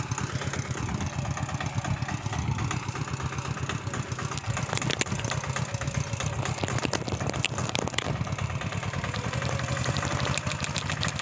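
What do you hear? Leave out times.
The diesel engine of a Kailash Farm King sanedo mini tractor runs steadily as it pulls a cultivator through crop rows, with a fast, even firing beat.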